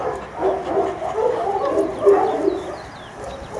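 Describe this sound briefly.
Several dogs barking and yipping in an irregular, overlapping chorus, with small birds chirping faintly above it.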